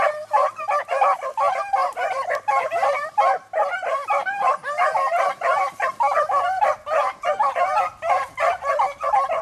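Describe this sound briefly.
A pack of beagles baying on a rabbit's scent trail, many voices overlapping without a break, with yips mixed in.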